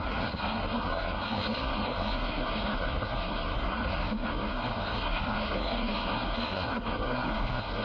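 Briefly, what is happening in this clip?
Dog sled running over a packed snow trail: a steady hiss and rumble of the sled on the snow, with wind buffeting the microphone.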